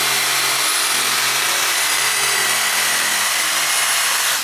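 Electric jigsaw cutting a curve through a wooden plank, running steadily at full speed, then winding down and stopping near the end.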